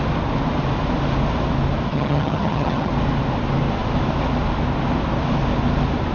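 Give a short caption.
Steady engine drone and rushing wind and water on a ferry's deck while it cruises.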